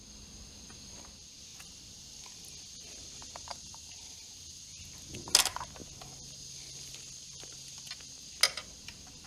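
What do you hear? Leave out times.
Occasional sharp clicks and light metal knocks of an Allen key working the 5 mm bolts on the oil-line clip of a motorcycle engine.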